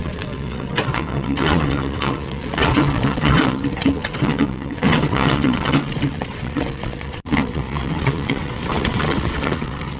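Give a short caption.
A JCB 3DX Plus backhoe loader's diesel engine works steadily while its bucket pushes down an old brick wall, with repeated crashes and clatter of falling bricks and rubble.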